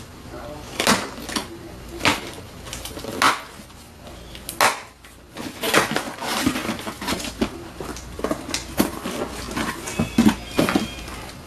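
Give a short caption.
Cardboard shipping box being opened with a pen: the packing tape is stabbed and scraped through and the flaps are pulled and torn open, with many sharp knocks and scrapes and a few longer scratchy tearing stretches.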